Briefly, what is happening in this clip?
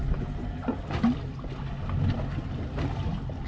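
Water slapping and splashing against the side of a small fishing boat, with wind noise on the microphone and a low steady rumble underneath. Several short sharp splashes or knocks come through it.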